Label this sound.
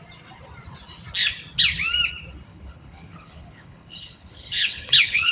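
bird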